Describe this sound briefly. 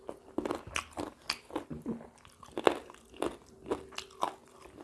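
Two people eating rice and chicken-spinach curry by hand: irregular chewing and lip-smacking, with soft squelches as fingers mix the food on steel plates.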